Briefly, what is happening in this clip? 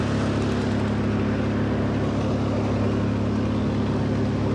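A Stihl top-handle chainsaw revving up and down in short blips over a steady engine drone.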